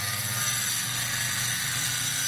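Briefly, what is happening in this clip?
Angle grinder with a diamond blade cutting fibre-cement (Hardie plank) board: a steady, loud high whine over a coarse grinding rasp.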